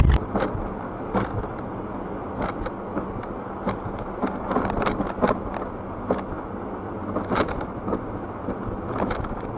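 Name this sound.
car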